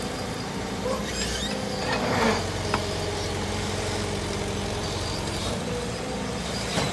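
Excavator's diesel engine running steadily at an even pitch, with a short louder rush of noise about two seconds in.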